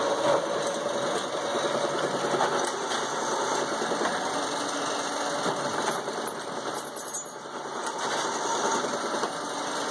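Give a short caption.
Eppler tri-spindle paper core cutter running automatically, cutting paper tubes into cores.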